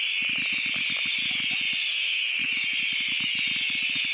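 Fireworks cakes firing in rapid volleys: two runs of quick low thuds, about a dozen shots a second, over a steady high hiss of burning effects.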